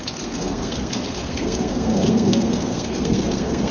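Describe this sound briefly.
Steady rain with a constant hiss and fine clicks of drops hitting a nearby surface.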